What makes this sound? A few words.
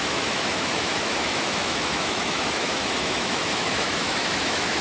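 running water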